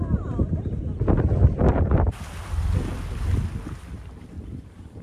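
Wind buffeting the microphone over a low rumble, as from a moving vehicle, in gusty surges; about two and a half seconds in it drops suddenly to a quieter, steady wind hiss.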